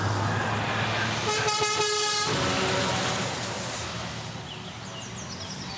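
A semi-truck passes close by with loud engine and tyre noise. About one and a half seconds in it sounds its horn once, for just under a second. The noise fades a little as the truck moves away, then cuts off suddenly near the end.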